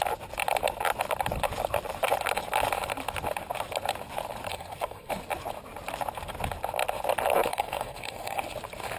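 Handling noise from an action camera mounted on a dog's harness: irregular clicks, knocks and rubbing of the camera housing and straps as the dog moves about, with faint voices of people in the background.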